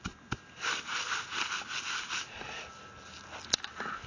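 Footsteps through short grass with rustling and brushing, pulsing a few times a second for about a second and a half, plus a few light clicks and one sharp click near the end.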